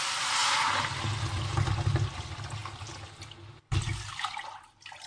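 Water poured from a jug into a hot stainless steel pot of browned meat and chickpeas. It starts with a short hiss as the water hits the hot pot, then a heavy gushing pour that fades off over the next couple of seconds.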